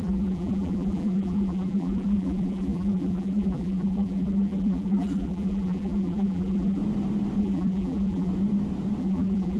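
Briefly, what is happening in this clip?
Steady cabin drone inside a Boeing 777 taxiing on its engines, with a constant low hum running through it.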